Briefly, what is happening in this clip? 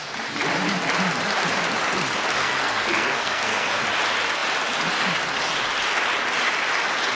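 Audience applauding.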